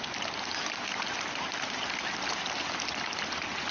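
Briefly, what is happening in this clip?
Mallard hens dabbling in a rain puddle and wet mud: a continuous patter of many small wet clicks from their bills working the water.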